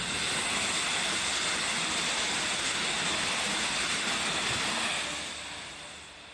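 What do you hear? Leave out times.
JR 313 series electric multiple unit passing at speed.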